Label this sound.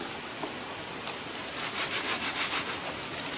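classifier sieve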